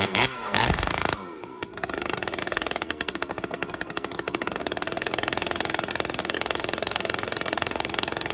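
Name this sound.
chainsaw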